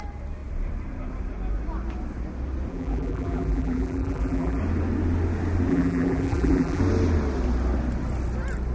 Via Libertà, Palermo domenica mattina
Passeggiata con biciclette di bambini... monopattini... (Romanlux) (edirol R-09HR)
PA, SIC, Italia